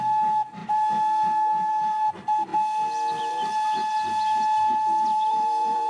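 Steam locomotive whistle, on an engine dressed as Thomas the Tank Engine, blowing one long steady blast. It breaks briefly about half a second in and again about two seconds in, then stops near the end, over the regular chuffing of the engine.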